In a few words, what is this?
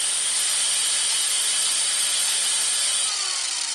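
angle grinder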